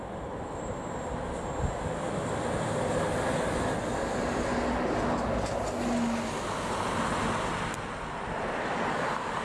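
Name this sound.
jet airliner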